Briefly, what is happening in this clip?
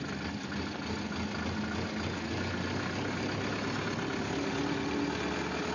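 Sonalika 745 tractor's diesel engine running while driving. Its pitch holds high.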